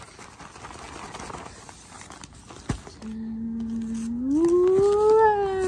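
Wrapping paper and a plastic gift bag rustling as a present is unwrapped. About three seconds in, a person's long, drawn-out exclamation begins, rising in pitch and held for several seconds.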